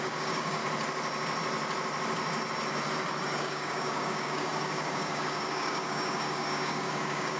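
MaK 6MU551AK six-cylinder marine diesel engine running steadily on a test run after its rebuild, its rocker arms and valves working under the open rocker cover.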